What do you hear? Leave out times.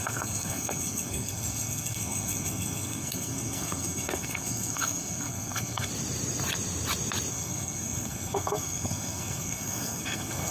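Spoon scraping and knocking against a metal camping cook pot while fried rice is served out of it.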